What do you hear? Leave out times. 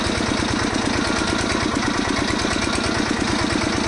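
Brand-new Hindustan 8 hp air-cooled diesel engine starting.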